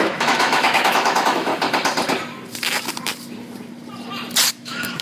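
Masking tape being peeled off a car body panel, a loud rapid crackle for about two and a half seconds, then quieter crinkling of plastic masking sheet as it is pulled away.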